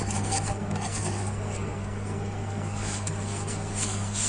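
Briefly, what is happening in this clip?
Soft scraping and rubbing of a utensil spreading a thick chocolate-Nutella layer over a cream layer in a cake pan, over a steady low hum.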